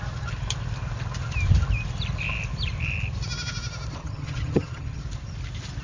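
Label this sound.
goat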